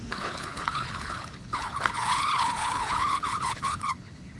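Baitcasting reel whirring as the line is worked, a wavering whine with a few light clicks that stops shortly before the end.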